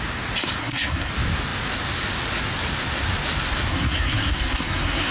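A steel cleaver cutting a pineapple on a wooden stump: a sharp chop about half a second in, a lighter stroke just after, then the blade paring down the rind with a few faint clicks. A low rumble runs underneath.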